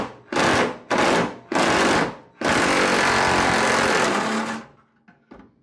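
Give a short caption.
Cordless impact wrench hammering on a rusted, penetrant-soaked 1/2-inch body bolt.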